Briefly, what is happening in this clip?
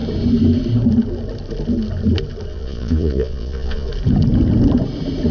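Scuba diver breathing through a regulator underwater.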